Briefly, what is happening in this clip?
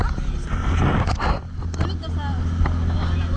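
Speedboat engine running steadily, its low drone continuous under wind and water noise.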